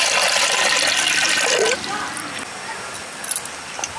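Water poured in a steady stream into an empty black clay cooking pot, splashing on its bottom for about two seconds and then stopping. A couple of faint knocks follow near the end.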